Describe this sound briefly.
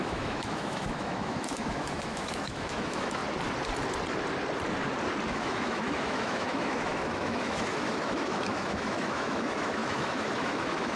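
Shallow creek water rushing over rocks in a riffle, a steady rushing noise.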